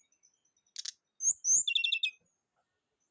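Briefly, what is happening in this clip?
Brown-chested jungle flycatcher singing: a few soft scattered high notes.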